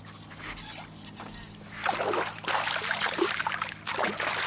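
A hooked fish splashing at the water's surface on the line, a run of quick splashes starting about two seconds in.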